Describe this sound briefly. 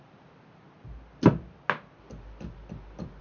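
A small Gränsfors Bruks axe hewing a birch spoon blank on a wooden chopping block.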